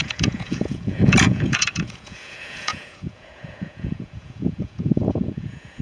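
Walking footsteps and hand-held camera handling noise: irregular soft thumps and rustles, a louder knock about a second in, then a quieter stretch before more thumps near the end.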